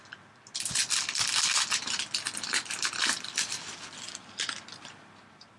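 Crinkling and rustling as a sheet of stick-on rhinestone bling is handled. It starts under a second in and thins to a few scattered crackles after about three seconds.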